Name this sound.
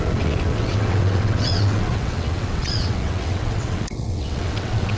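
bird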